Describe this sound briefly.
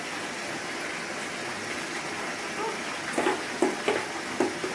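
Bath tap running hard into a filling tub, a steady rush of water. Short irregular squirts and splashes come in bunches as dishwashing liquid is squeezed into the stream to make bubbles.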